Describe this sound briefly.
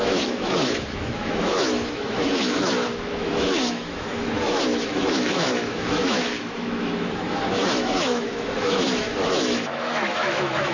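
NASCAR stock cars' V8 engines running flat out past the track in quick succession, a pack going by one after another, each car's engine note swelling and dropping in pitch as it passes.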